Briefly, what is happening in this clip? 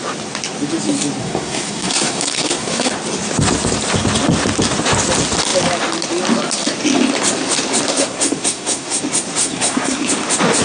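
Knitted blanket rustling and brushing close to the microphone as it is handled and shaken out.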